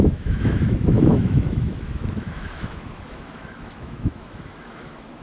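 Wind buffeting a handheld microphone outdoors, a low rumble strongest in the first two seconds that then fades to a quiet hiss, with one short click a little after four seconds.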